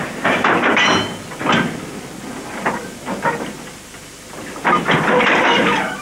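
Railway freight wagons clanking and rattling: irregular metallic knocks and rumbles, some with a short ring, busiest about four and a half seconds in.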